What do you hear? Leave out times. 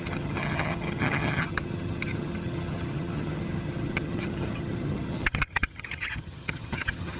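Suzuki GSX-R1000's inline-four engine running at steady cruising revs, heard from on the bike.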